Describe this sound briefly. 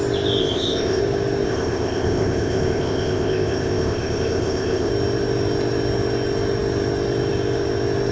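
A steady mechanical hum of several low tones runs throughout.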